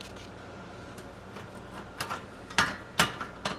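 Sharp clicks and snaps of a sheet-metal shield being worked off the frame of an LCD panel. The clicks are faint and scattered at first, and the two loudest come about two and a half seconds in, followed by a few smaller ones.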